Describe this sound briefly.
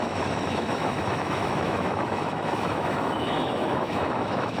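Busy city road traffic heard from a moving vehicle: steady engine and road noise.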